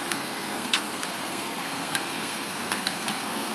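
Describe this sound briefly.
Steady hiss of rain during a thunderstorm.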